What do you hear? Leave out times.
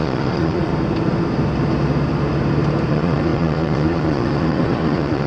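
A car's engine and tyre noise heard from inside the cabin, driving at a steady pace.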